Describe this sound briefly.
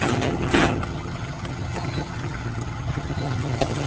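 Heavy construction machine's diesel engine running steadily, with scattered knocks and clatter of stone.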